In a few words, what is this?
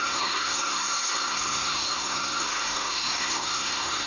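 wood lathe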